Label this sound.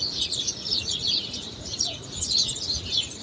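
birds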